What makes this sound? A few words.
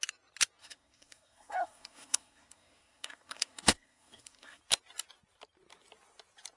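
dog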